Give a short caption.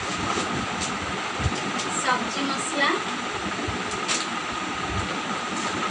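Plastic grocery packets and a woven plastic sack crinkling and rustling as they are handled, in short scattered bursts over a steady background hiss.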